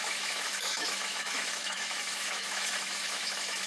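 Steady hiss with a low hum underneath, and a single sharp clink of cutlery on a plate about a second in.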